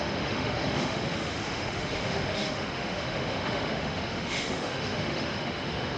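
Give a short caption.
KiwiRail freight train's wagons rolling past, a steady rumble of wheels on rail with several sharp clanks and faint wheel squeal.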